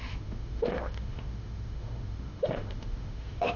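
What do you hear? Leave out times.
Gulping makgeolli from a metal makgeolli bowl.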